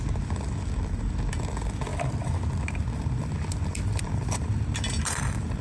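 A small fatwood-and-twig fire crackling in a stainless steel wood-burning backpacking stove: scattered sharp pops, one louder past the middle, over a low steady rumble.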